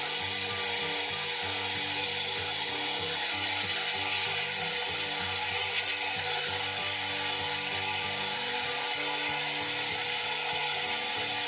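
Countertop blender motor running steadily, blending a liquid cream mixture of condensed milk, cream and gelatin.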